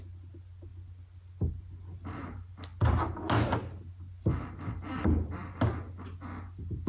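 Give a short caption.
Plastic pegs being picked up and pushed into a plastic pegboard on a tabletop.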